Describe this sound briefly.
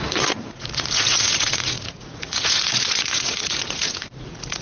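Hands pressing and kneading pink slime, making a dense run of crackly, crushing noises.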